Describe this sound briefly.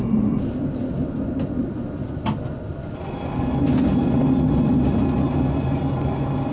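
A tram running on its rails, heard from the cab.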